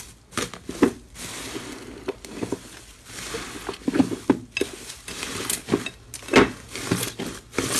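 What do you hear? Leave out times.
Hands pressing and folding a soft yellow slime: a run of wet squishes and air-pocket pops.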